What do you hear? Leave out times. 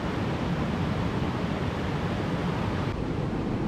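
Small mountain-stream waterfall pouring into a rock pool: a loud, steady rush of falling water.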